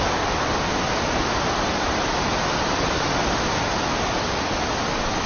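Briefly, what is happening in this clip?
Forest ambience.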